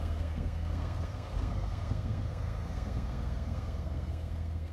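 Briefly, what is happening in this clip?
Heavy diesel engine of a bonneted prime mover pulling a livestock-crate road train out onto the road. The engine grows louder as the truck accelerates and drives past.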